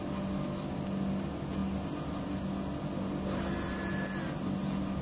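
Large rooftop air-conditioning unit running with a steady low hum. A brief scratchy noise comes about three and a half seconds in.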